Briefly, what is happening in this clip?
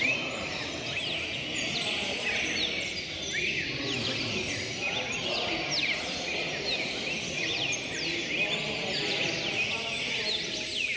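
Many caged cardinals singing and chirping at once, a dense overlapping chorus of short high notes, over a low murmur of people's voices.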